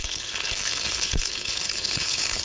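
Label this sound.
arc welder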